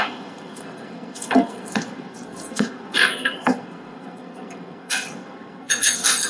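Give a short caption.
Black slotted spatula stirring cut potatoes in a white-lined frying pan, knocking and scraping against the pan in irregular clicks.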